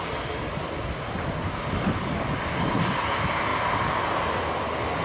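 Jet engines of an Airbus A319 running on its landing roll down the runway: a steady rush with an engine whine that grows stronger about halfway through.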